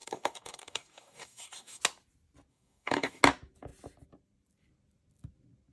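Plastic clicks and rustling as a Stampin' Up! ink pad case is handled and opened. About two and a half seconds in comes a louder burst of clicks as the clear acrylic stamp block is tapped onto the ink pad. A soft tap follows near the end as the stamp is pressed onto cardstock.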